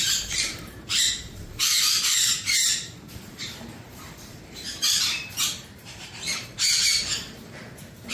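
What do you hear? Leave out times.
Parrot chicks squawking: many short, harsh, raspy calls in irregular runs, with short gaps between them.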